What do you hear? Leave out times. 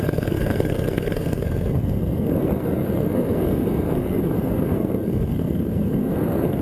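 Paramotor engine running steadily at high revs.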